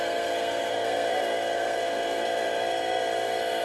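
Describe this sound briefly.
DEWALT FLEXVOLT 60V cordless 2.5-gallon air compressor running steadily, building pressure in its tank.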